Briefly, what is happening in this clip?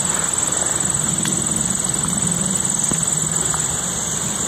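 Steady high-pitched trilling of an insect chorus.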